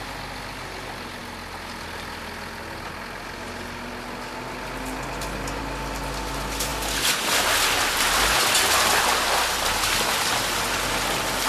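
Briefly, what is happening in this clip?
An engine runs steadily.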